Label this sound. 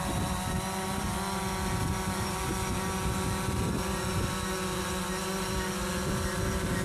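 drone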